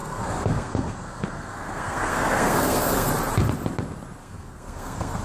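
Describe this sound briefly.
Aerial fireworks exploding: a series of sharp bangs.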